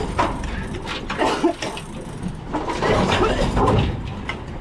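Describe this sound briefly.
Boat engine running under wind noise, with scattered knocks on deck and a few brief raised voices.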